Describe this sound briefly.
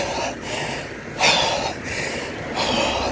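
Hard, rapid panting of a road cyclist riding uphill, quick regular breaths in and out through the open mouth, a sign of heavy exertion on a steep climb.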